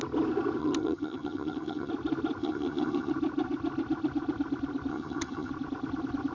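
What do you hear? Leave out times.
Flashforge Creator (AX1058) 3D printer printing: its stepper motors buzz and whine in a fast back-and-forth rhythm.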